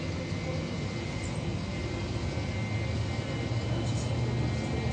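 Inside a VMZ-5298.01 trolleybus under way: a steady low rumble of the running vehicle, with a thin steady whine from its electric drive.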